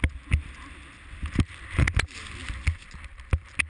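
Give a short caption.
Powder snow hissing and swooshing under a rider's edges during a run, in swells, with a low wind rumble on the camera. A series of sharp knocks.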